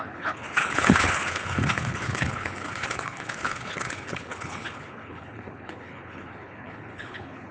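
Caged spotted doves making a few low, rough calls, mostly in the first two or three seconds, over several seconds of louder noisy rustling and clicks.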